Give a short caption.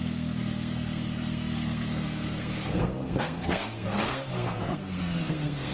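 2002 Ford Focus ZX3's 2.0-litre Zetec four-cylinder running on a newly fitted 4-2-1 exhaust header: steady idle.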